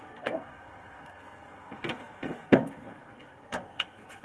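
Several short, irregular knocks and thumps, the loudest a little past halfway through.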